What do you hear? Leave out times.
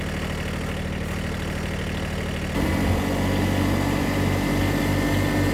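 Iseki compact tractor's diesel engine idling steadily.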